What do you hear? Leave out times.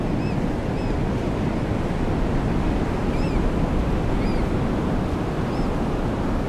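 Ocean surf breaking and washing in: a steady, unbroken rush of waves.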